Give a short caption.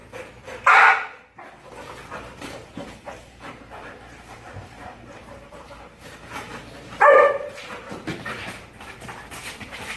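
Two dogs at play, panting, with a few short loud barks.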